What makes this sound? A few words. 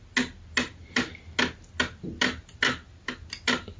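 clicks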